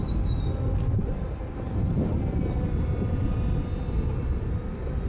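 Steady low rumble of wind on the microphone and tyre noise from an Inmotion V12HT electric unicycle rolling along a paved pavement, with a faint steady whine above it.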